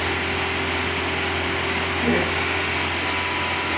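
Steady mechanical hum with an even hiss behind it, with no change in level, and a short spoken "yeah" about halfway through.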